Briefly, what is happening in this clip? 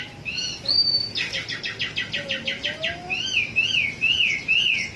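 Birds singing.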